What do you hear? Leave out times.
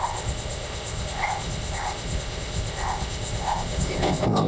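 Handling noises at a microsoldering bench.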